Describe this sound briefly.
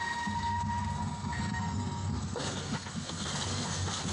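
A demolition crane's diesel engine runs with a steady low rumble and a thin whine.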